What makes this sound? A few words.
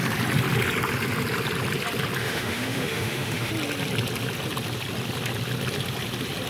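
spring water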